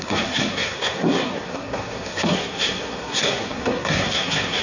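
Sneakered footsteps landing on a plastic aerobic step and a rubber gym floor during boxing footwork, a thud roughly once a second, with short shoe squeaks between.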